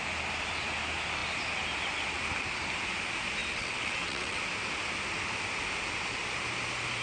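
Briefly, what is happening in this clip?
Steady outdoor ambience: an even hiss with a constant high-pitched band and a low hum underneath, no single event standing out.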